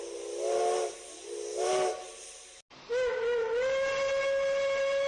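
Two short blasts of a chime steam locomotive whistle, several tones sounding together and sliding up in pitch on each blast, with steam hiss. This cuts off abruptly and a second steam whistle starts a long single-note blast that wavers for a moment and then holds steady.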